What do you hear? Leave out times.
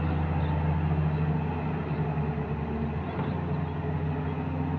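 Diesel engine of a Doosan wheeled excavator running steadily while it digs and swings a load of soil.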